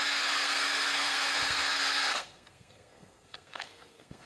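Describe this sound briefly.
Electric drill running steadily at full speed, spinning a length of galvanized tie wire held taut from a bench vise to straighten it.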